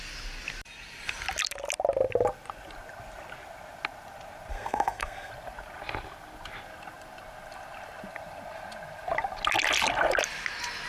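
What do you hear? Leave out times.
Pool water gurgling, sloshing and splashing around a camera held at the waterline as it dips under and comes back up, with sharp splashes scattered throughout.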